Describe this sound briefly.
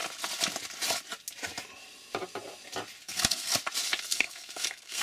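Crumpled paper packaging crinkling and rustling as a USB power adapter is pulled out of it by hand, with a few sharp clicks along the way.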